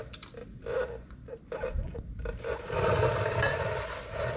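Scraping and rubbing of a water-intake scoop being fitted against an outboard motor's lower unit. It comes in short scrapes at first, then a longer, louder rasp in the second half.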